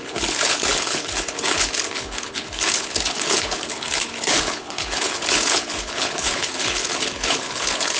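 Plastic mailer bag being torn open and crinkled by hand: an irregular run of crinkling and tearing rustles, loudest about four and a half seconds in.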